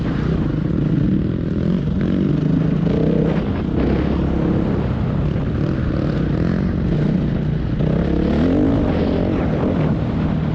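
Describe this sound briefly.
Dirt bike engine running as the bike is ridden, its revs rising and falling.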